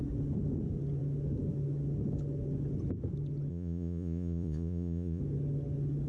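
Steady low rumble of water and wind against a kayak, with a constant low hum under it and a few faint ticks.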